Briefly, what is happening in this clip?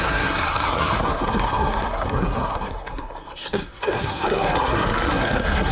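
Traxxas X-Maxx RC truck's brushless electric motor and gears whining as it pushes a plow blade through snow, over a constant rushing of snow and wind.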